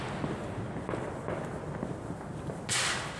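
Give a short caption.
Fireworks shells launching from mortar racks close by.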